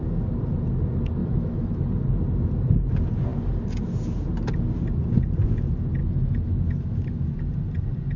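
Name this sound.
car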